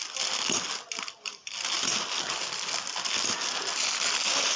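Plastic courier mailer bag crinkling and rustling as hands work it open, with three sharp crackles: about a second in, two seconds in and three and a half seconds in.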